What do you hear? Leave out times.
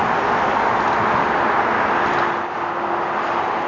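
Jet engines of a Boeing 737-9 MAX taxiing, a steady rushing whine with a faint low hum underneath.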